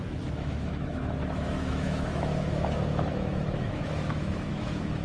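A steady low engine drone.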